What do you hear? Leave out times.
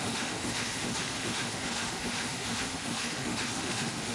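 YFM-003 automatic zipper-slider cap and spring assembly machine running in its automatic cycle: the vibratory bowl feeder buzzes and rattles the caps steadily while the spring-cutting and punching heads tick over in rapid, regular clicks.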